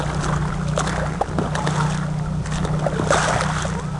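A boat's motor running steadily with a low, even hum, and faint voices now and then.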